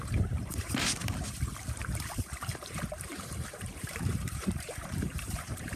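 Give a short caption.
Wind buffeting the microphone in uneven gusts, with water splashing and lapping against a small sailing boat's hull as it moves over choppy water.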